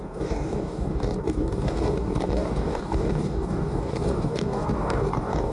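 On-One Free Ranger gravel bike riding over a rough dirt and gravel track, heard from a handlebar camera: tyres crunching and the bike rattling with many small, quick knocks over a steady low rush of wind noise.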